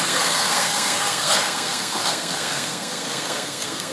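Steady rushing hiss of a firefighter's hose jet spraying water onto a burning car, with a couple of brief pops.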